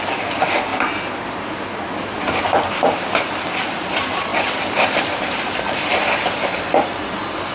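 Wire whisk stirring thick flour-and-curd batter in a plastic bowl: soft irregular scraping and light ticks, with a few sharper clicks.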